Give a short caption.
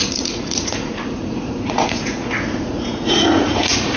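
Small plastic LEGO pieces clicking and tapping together as they are handled and snapped into place, in scattered sharp clicks.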